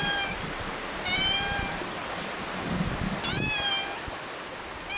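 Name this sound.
cat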